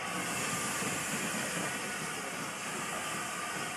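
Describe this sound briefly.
Ex-North London Railway 0-6-0 tank engine No. 58850 moving slowly at close range with steam hissing.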